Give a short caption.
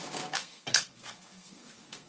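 A plastic pet-door flap clattering as a bulldog pushes through it.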